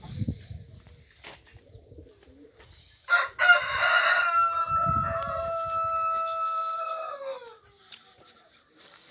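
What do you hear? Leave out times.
A rooster crowing.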